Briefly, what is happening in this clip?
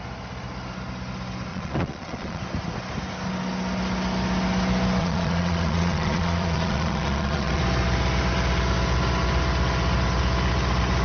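An engine on a 1982 Ford fire and rescue truck running steadily with an even, low hum.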